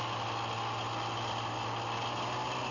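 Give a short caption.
Polaris Indy 440 snowmobile's two-stroke engine running at low, wavering revs as the sled moves off slowly.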